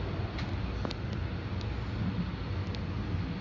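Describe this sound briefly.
Subway train running at speed through a tunnel, heard from inside the car: a loud, steady low rumble of wheels on rail and traction motors, with a few brief clicks.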